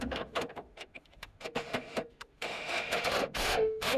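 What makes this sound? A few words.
cordless drill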